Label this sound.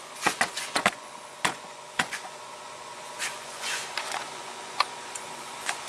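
handling noise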